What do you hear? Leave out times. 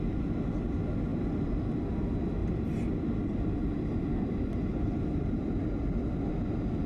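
Boeing 757-300 airliner heard from inside the passenger cabin during the descent for landing.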